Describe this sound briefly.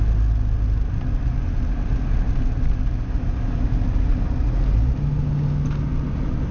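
Car driving slowly over a snow-covered road, heard from inside the cabin: a steady low rumble of engine and tyres.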